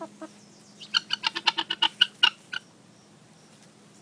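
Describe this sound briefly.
Helmeted guinea fowl feeding, with faint scattered clucks and pecking sounds.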